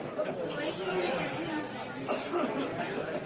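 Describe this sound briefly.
Indistinct chatter of many people talking at once in a queue.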